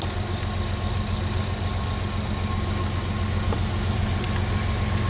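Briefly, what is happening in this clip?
Distant diesel locomotive engine of an approaching CSX freight train: a low, steady drone that slowly grows louder as the train nears. A scattering of sharp clicks sits over it.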